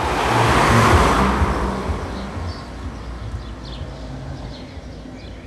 Molsberg, Westerwald - kleiner Spielplatz / little playground
21.05.2009 Molsberg, Dorf mit Schloss im Westerwald, Feiertag, Kinder auf dem Spielplatz
little Westerwald village with castle, holiday, children playing
Germany, 21 May 2009, ~16:00